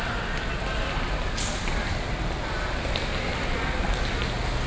New Taipei City, Taiwan - Train station and underground mall
Banqiao District, New Taipei City, Taiwan